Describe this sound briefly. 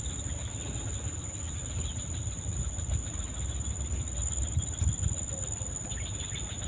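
Steady high-pitched insect chorus.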